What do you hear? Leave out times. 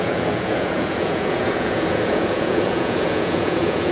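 Propane burner under a homebuilt brewing stand running with a steady rushing noise.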